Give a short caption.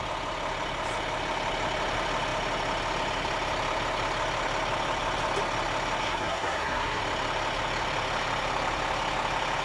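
Sewer vacuum truck's engine idling steadily.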